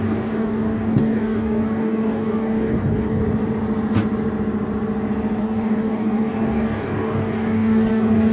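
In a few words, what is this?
vehicle engine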